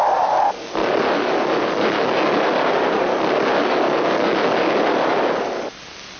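A steady hissing noise cuts off a little over half a second in. After a short gap comes the loud, dense roar of a guided bomb exploding on a ground target, lasting about five seconds and cutting off abruptly near the end.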